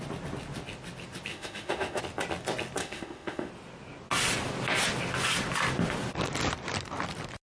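Ridged plastic rolling pin rolled back and forth over soft bread dough on a wooden board: light clicking and rubbing, growing louder about halfway through with one sharp knock. For the last second only a faint steady room hum remains.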